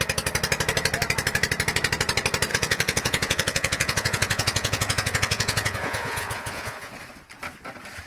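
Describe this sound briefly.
Small outrigger fishing boat's engine running with a fast, even chugging.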